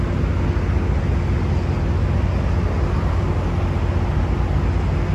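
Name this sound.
locomotive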